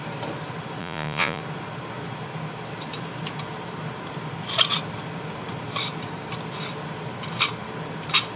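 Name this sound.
C-clamp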